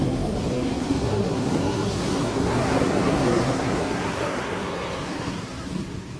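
Rushing sea water, a steady surf-like hiss that swells about two and a half seconds in and then slowly fades.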